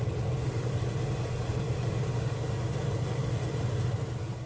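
Steady low hum of a running portable induction cooktop and its cooling fan, easing off a little near the end.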